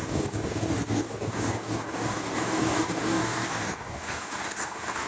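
Vehicle driving at road speed, heard from inside: a steady engine hum with road and wind noise. The engine hum eases off about three and a half seconds in.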